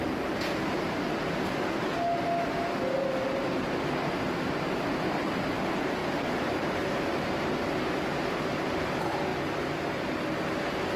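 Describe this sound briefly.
Steady whirr of a stationary R62 subway car's air-conditioning and motor hum as the train stands at the platform.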